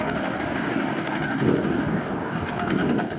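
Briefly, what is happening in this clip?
Kubota ZT155 walking tractor's single-cylinder diesel engine running steadily as it pulls a loaded trailer through mud.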